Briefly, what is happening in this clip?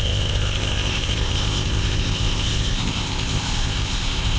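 Gas chainsaw cutting through a pine log, its engine note sagging and rising as the chain bites.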